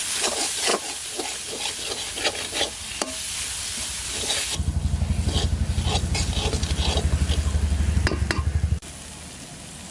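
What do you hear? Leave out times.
Onion and spice paste sizzling in hot oil in an aluminium kadai, stirred with a metal spatula that scrapes and clicks against the pan now and then.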